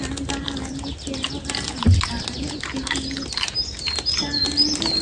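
Small songbirds chirping in the forest, with scattered small clicks and a single thump about two seconds in.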